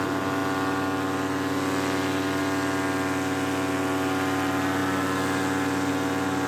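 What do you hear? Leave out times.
Paramotor engine and propeller running at steady cruise power in flight, an even drone that holds one pitch throughout.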